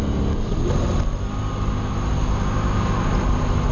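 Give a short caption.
Toyota 1UZ 4.0-litre V8 in a Nissan 240SX, heard from inside the cabin, running steadily under way with its revs rising and falling a few times.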